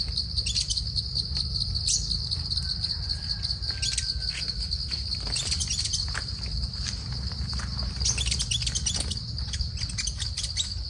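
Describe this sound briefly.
A cricket's steady, high, pulsing trill, with small birds giving short, high chirps over it again and again.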